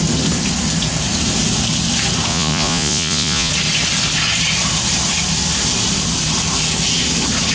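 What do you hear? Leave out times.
Water spraying from a garden hose onto a Rhodesian Ridgeback's coat and splashing on the shower pan as the dog is rinsed.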